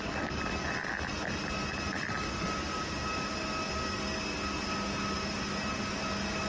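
Steady airport machinery drone with faint hum tones inside a jet boarding bridge, from the aircraft and air handling around the gate. A few faint clicks come between about a half and two seconds in.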